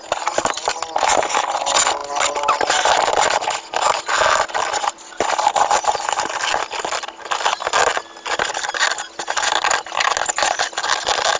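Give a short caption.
Cardboard box and paper being handled: irregular scraping, rustling and short clicks and taps as the box is worked on and moved.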